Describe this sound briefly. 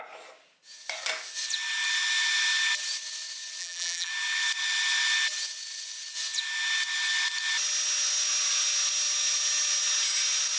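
Workshop machine noise in several short cuts. A power tool runs with a steady whine that glides down as its motor winds down.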